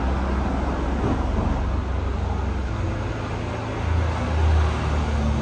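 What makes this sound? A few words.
engine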